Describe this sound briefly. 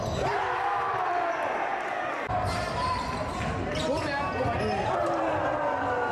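Game sound from indoor basketball: a ball dribbling and bouncing on a hardwood court amid the shouts and chatter of players and spectators, changing abruptly at the edits between clips.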